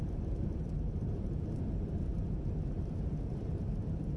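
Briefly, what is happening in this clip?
Cabin noise of an Airbus A320 rolling out along the runway after landing: a steady low rumble of the jet engines and running gear.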